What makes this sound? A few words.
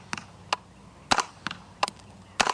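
suppressed carbine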